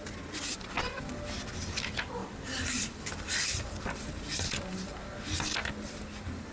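Pages of a book being flipped through by hand: a series of short papery rustles and flicks, roughly one a second.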